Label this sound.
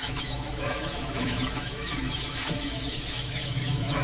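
tools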